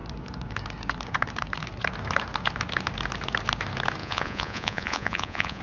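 Crowd clapping, many hands at once, swelling about half a second in and staying dense, over a low rumble of the outdoor crowd.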